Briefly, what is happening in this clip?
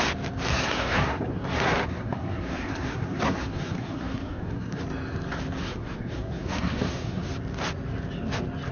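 Hospital room ambience: a steady electrical hum with scattered rustles and light knocks, the sound of a phone being handled in bed.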